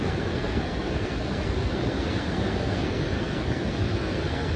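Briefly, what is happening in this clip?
Whitewater rapid rushing steadily: river water pouring over a rock ledge and churning below it, close by.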